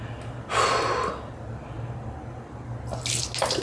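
Saline nasal rinse from a squeeze bottle: a short rush of liquid and breath about a second in, then liquid dripping and splashing into the sink near the end.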